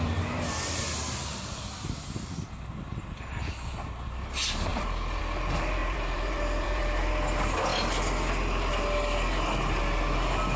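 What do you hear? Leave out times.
Side-loader garbage truck's diesel engine running and revving up in spells, with a few short sharp air-brake hisses, as the truck works at the kerb and pulls away.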